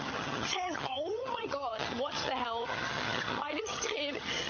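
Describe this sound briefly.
A woman's heavy breathing and strained vocal grunts, close to a chest-worn microphone, during a near-maximum set of barbell curls.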